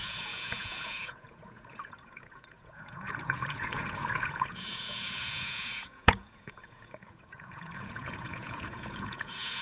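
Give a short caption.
A scuba diver breathing through an open-circuit regulator, heard underwater.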